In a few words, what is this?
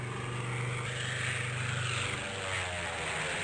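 propeller aircraft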